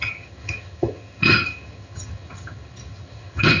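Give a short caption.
Wooden rolling pin rolling out dough on a countertop: irregular knocks and short thuds as the pin is pushed, lifted and set down.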